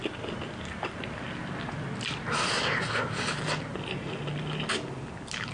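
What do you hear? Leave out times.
A person eating ramen noodles close to the microphone: three long slurps, wet chewing and small sharp clicks between them.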